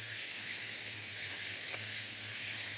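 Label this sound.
insects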